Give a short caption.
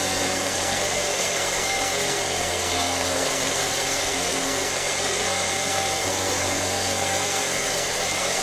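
Scooter engine running steadily at an even pitch.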